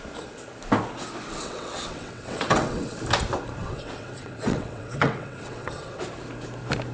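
Footsteps of someone walking through empty carpeted rooms with a handheld camera: about six irregular soft knocks and clicks.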